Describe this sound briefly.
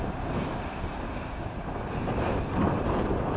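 Freight train's tank container wagons running on the rails as they pass and draw away, a steady rumbling noise mixed with wind buffeting the microphone.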